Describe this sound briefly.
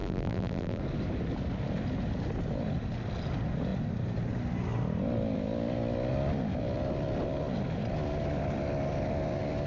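Motor vehicle engine running under way, its pitch rising and falling with the revs.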